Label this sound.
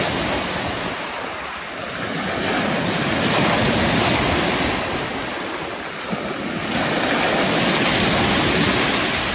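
ocean waves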